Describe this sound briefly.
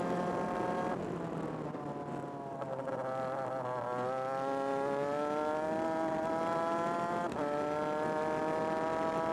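Superkart's two-stroke engine at full race speed, heard close from onboard.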